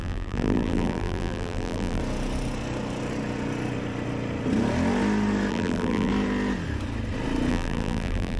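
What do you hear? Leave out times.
Arctic Cat 700 ATV engine pulling along under the rider, revving up and easing off again and again, its pitch rising and falling several times.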